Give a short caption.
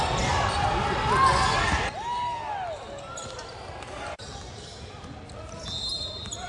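Game sound of a youth basketball game in a gym that echoes: the ball bouncing on the hardwood, sneaker squeaks and players' and spectators' voices, with two louder stretches.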